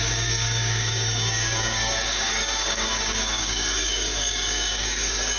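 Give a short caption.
Small electric RC helicopter's motor and rotor blades whirring in a steady buzzing whine as it flies.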